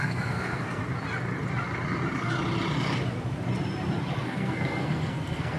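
Busy market and street din: a steady low rumble of traffic with a murmur of voices, and a couple of brief, faint high tones.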